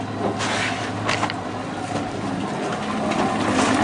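Liquid nitrogen boiling around a steel locking-hub part in a cooler: a faint, steady bubbling hiss that grows louder near the end, with two light clicks about one and a half seconds in. The steel is still cooling down in the nitrogen.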